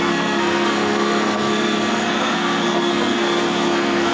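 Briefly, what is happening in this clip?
6V53 Detroit Diesel, a two-stroke V6 diesel, heard from inside the truck's cab, running steadily under load at road speed.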